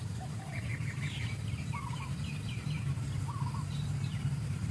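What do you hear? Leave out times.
Outdoor ambience of small birds chirping repeatedly over a steady low rumble.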